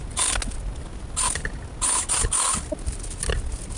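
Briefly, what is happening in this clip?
Hand pruning saw cutting through hazel branches in several short spells of rapid strokes, with twigs snapping and cracking in between.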